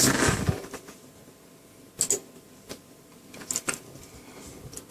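A quiet room with a brief rustle at the start, then a few faint, sharp clicks in two pairs about a second and a half apart.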